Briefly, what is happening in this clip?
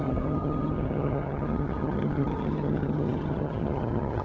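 Motor vehicle engine running under a loud, steady rumble of wind and motion noise.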